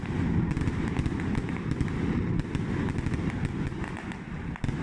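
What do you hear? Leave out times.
A dense, continuous barrage of firecrackers and fireworks, a rapid unbroken crackle of bangs with aerial shells bursting overhead.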